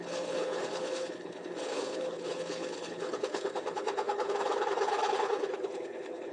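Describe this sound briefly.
Mini lathe motor and spindle running steadily while a tool cuts brass stock. The cutting noise comes in passes.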